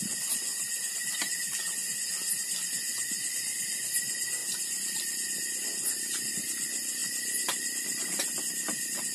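Steady high-pitched chorus of night insects, with a few short clicks of dishes and utensils on the table.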